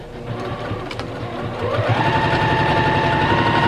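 Juki TL-2010 straight-stitch sewing machine stitching a seam. It runs slowly at first, then speeds up with a rising whine about halfway through and keeps running fast and steady.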